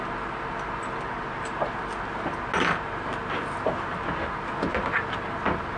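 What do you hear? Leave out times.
Scattered small clicks and taps of hands handling leather, a ruler and metal tools on a cutting mat.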